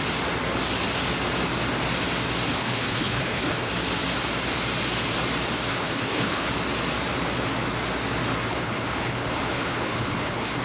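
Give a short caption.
Oxy-fuel cutting torch hissing steadily as it cuts through structural steel, over a steady low engine hum.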